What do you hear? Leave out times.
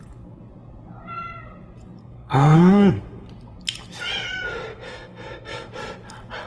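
A house cat meowing.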